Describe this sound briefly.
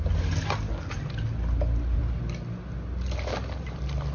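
Pot of soup simmering and sloshing as a ladle stirs it, with scattered sharp clinks of the ladle against the metal pot over a steady low rumble.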